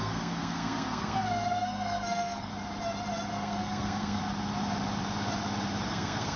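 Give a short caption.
Class 153 diesel multiple units pulling away from a platform.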